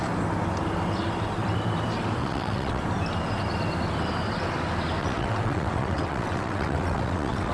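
Steady outdoor rumble with a dense low hum, and short high chirps now and then.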